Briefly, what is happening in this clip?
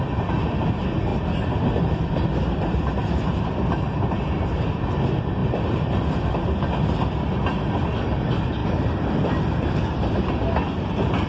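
Freight train cars rolling past on the rails, a steady loud rumble of wheels on track.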